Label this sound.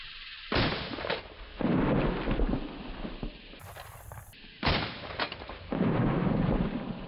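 shotgun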